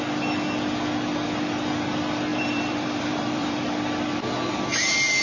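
Steady hum of a refrigerated drink vending machine running. About four and a half seconds in, a short motor whirr with a whine as the bill acceptor draws in a banknote.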